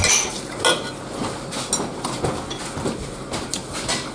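Cutlery clinking against a plate during a meal: a few sharp clinks in the first second, one with a short ring, then only faint small clicks.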